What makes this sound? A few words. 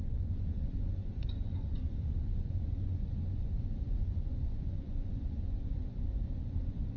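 traffic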